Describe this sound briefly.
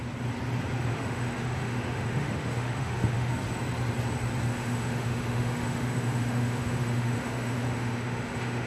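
Steady low hum of an industrial roller press running.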